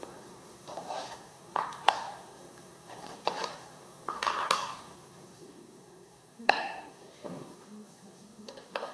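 Hard plastic parts of a Trixie Gambling Tower dog puzzle toy being handled: a series of short clicks, knocks and light clatters as the coloured trays are pulled from and fitted to the clear plastic tube and the lid is set down, over a steady low hum.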